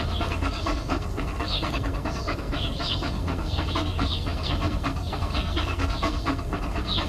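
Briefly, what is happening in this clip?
A standard poodle panting steadily, with short high chirps recurring over it.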